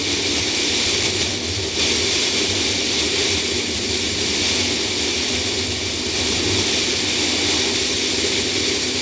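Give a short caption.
A 2004 Ford Explorer's V8 and its tyres and wind noise while driving on an open road, heard from a camera mounted on the hood.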